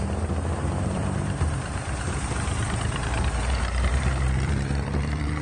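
Heavy diesel vehicle engine idling close by, a steady low rumble, over an even rushing noise.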